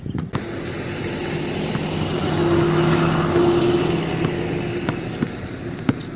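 A motor vehicle drives past, its engine hum swelling to a peak about two and a half seconds in and then fading. A basketball bounces on the court a few times, once near the start and twice near the end.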